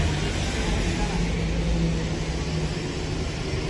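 City road traffic: cars driving past, a steady mix of engine and tyre noise with a low drone.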